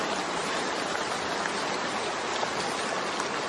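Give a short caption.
Steady rain: an even hiss of many falling drops.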